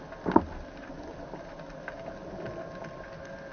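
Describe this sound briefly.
Underwater sound picked up through a camera housing on a speargun.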